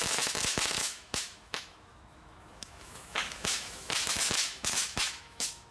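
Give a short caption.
WECO Blitzknatterbälle, small crackling-ball fireworks, going off on the ground.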